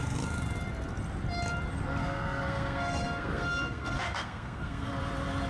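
Car horns blaring in celebration over the rumble of slow-moving parade traffic: several long, overlapping horn blasts at different pitches.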